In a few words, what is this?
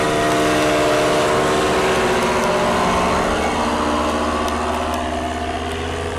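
paramotor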